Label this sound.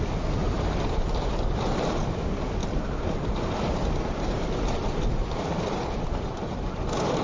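wind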